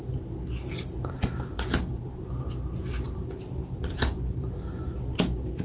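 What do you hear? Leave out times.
Tarot cards being slid off a deck and laid down by hand.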